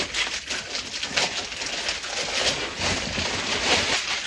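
Packaging rustling and crinkling as a purse is unwrapped by hand: a continuous run of small, irregular rustles.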